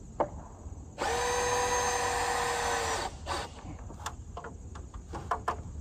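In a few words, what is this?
cordless drill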